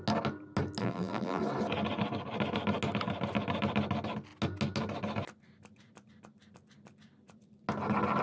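Stone pestle scraping and stirring round a marble mortar through a wet slime mixture, a dense run of quick scrapes. It stops for about two seconds after the middle, leaving only a few faint clicks, then starts again near the end.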